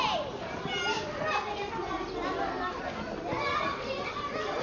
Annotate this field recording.
Children playing in the kindergarten.